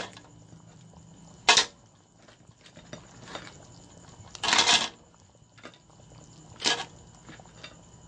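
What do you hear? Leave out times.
Utensils and pieces of crab clanking and knocking against a cooking pot as the crab is put into the thickened sauce.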